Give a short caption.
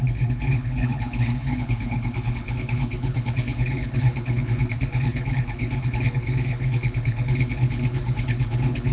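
LS V8 in a GM G-body idling steadily through an X-pipe exhaust, with no revving. A thin steady high whistle runs over the idle.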